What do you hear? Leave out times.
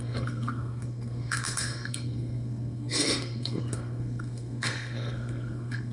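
Close-up eating of seafood-boil crab legs: irregular crunches and sharp shell cracks with wet chewing in between.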